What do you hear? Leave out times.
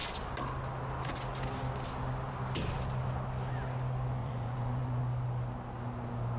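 A small rubber handball smacked by gloved hands and cracking off concrete court walls in a quick rally.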